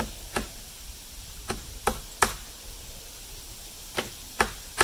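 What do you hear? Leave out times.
A hammer driving nails into wood.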